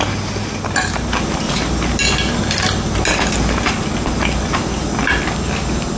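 Metal fork scraping and clicking against a plate as salad is scooped up: a handful of light, scattered clinks over a low steady hum.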